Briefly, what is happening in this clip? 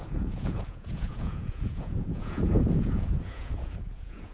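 Wind buffeting the microphone in gusts, with a low rumble that swells and fades.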